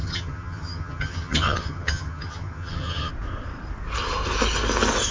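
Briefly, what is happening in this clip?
Close-miked chewing and biting of spicy braised chicken (dakbokkeumtang), with many small wet clicks and smacks. A few louder noisy mouth sounds come through.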